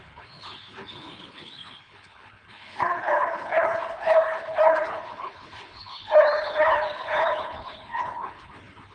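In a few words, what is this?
dog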